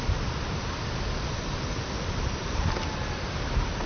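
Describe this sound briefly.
Wind buffeting an action camera's microphone: an uneven low rumble with a few faint ticks.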